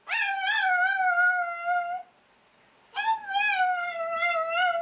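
Chihuahua howling: two long, high howls with a short pause between, each sliding slowly down in pitch with a slight waver.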